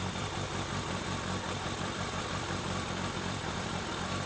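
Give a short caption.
Yamaha FZR600's four-cylinder engine idling steadily while its four carburetors are being synchronised, with a thin, steady high-pitched whine over it.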